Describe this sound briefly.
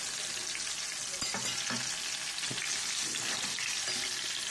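Aubergine slices shallow-frying in hot oil in a non-stick pan.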